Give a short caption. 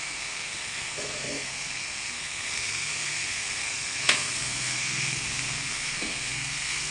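Chopped elephant yam stems and grated coconut sizzling in a stainless steel pan as a metal spoon stirs them, with sharp clinks of the spoon against the pan now and then.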